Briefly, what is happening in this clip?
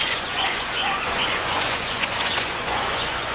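Outdoor background ambience on a film soundtrack: a steady hiss with faint, scattered bird chirps.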